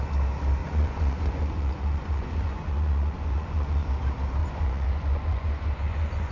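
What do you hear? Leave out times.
Heavy diesel construction machinery running.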